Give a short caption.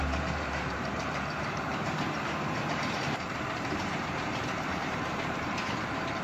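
Tractor engine running steadily, powering a front-mounted Hustler SL360X bale unroller that is unrolling a round hay bale.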